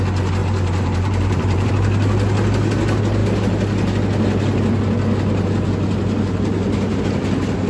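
Massey Ferguson tractor's diesel engine idling, a steady low hum.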